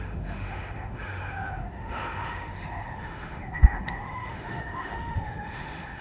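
A rooster crowing, with a sharp thump about four seconds in.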